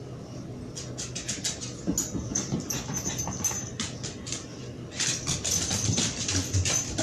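A dog running up a flight of stairs: a quick patter of paw and claw clicks and knocks on the steps, growing louder and denser about five and a half seconds in as it comes closer.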